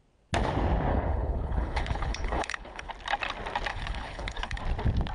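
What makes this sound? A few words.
explosion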